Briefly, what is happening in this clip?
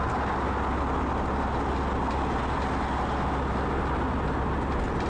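Car driving at highway speed: steady engine and road noise, with a faint whine that slowly rises in pitch through the first two-thirds.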